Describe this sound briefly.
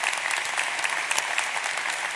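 A large arena audience applauding.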